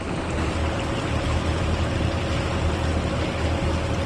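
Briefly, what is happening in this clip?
Outdoor harbour sound with wind buffeting the microphone over moving water, with a low engine hum underneath. The noise changes abruptly several times where the footage is cut.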